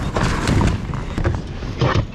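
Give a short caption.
Irregular hollow knocks and clunks of gear being handled on a plastic fishing kayak, with close camera handling noise.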